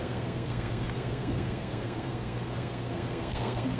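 Steady hiss with a low electrical hum from a battery-powered microphone that keeps cutting in and out, which the speaker takes for failing batteries.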